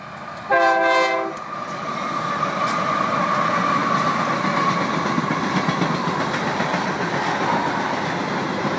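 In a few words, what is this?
freight train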